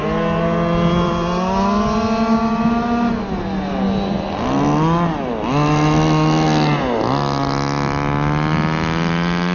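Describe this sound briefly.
Small two-stroke gas engine of a 1/5-scale RC truck running hard, its pitch climbing and falling again and again as the truck speeds up, slows and swings past.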